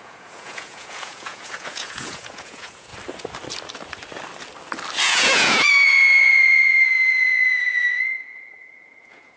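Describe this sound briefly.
WECO 'Tolle Lolle' sky rocket.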